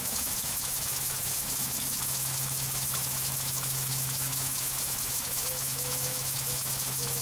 Impact Sprinklers on Potatoes
Impact sprinklers irrigating .6 m tall potato plants. This is a field recording taken in Idaho, USA, on July 20, 2021. Recorded with Tascam DR-05X.
potato-irrigation, sprinkler, impact-sprinklers-on-potatoes, field-recording, irrigation, impact-sprinkler